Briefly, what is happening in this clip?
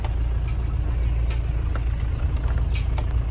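Mahindra Bolero driving on a rough dirt track, heard inside the cabin: a steady low rumble of engine and tyres, with scattered light clicks and rattles.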